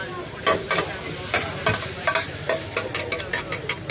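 A metal utensil clinks and scrapes against a steel frying pan as pasta is stir-fried, over a light frying sizzle. The clinks quicken to several strikes a second near the end.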